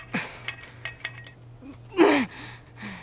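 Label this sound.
kitchen utensils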